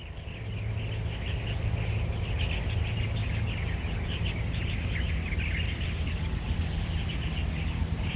Hsiao Liouciou Island, Pingtung County - Birds singing
at the Heliport, Birds singing, Chicken sounds, Traffic Sound
Zoom H2n MS +XY